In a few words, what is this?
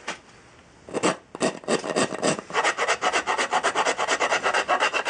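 file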